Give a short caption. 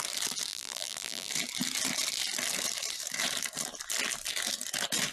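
Clear plastic wrapping crinkling and tearing as it is pulled off a large rolled diamond-painting canvas, in a run of rustling bursts.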